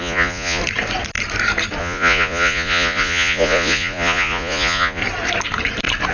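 Grilled chicken being torn and squeezed apart by hand: a steady run of small crackles and clicks as the sauce-coated skin and meat pull apart.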